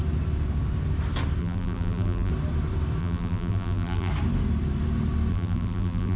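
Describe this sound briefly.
Quad and side-by-side engines idling steadily close by.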